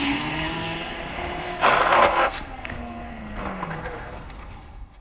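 Hustle Buzz 250 W electric kids' mini motorbike riding along, its motor whine rising in pitch at first and falling away about two and a half to three and a half seconds in. A brief burst of rushing noise comes about one and a half seconds in.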